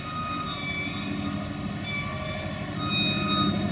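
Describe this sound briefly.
Diesel locomotive horn sounding a run of short blasts, the notes stepping between pitches.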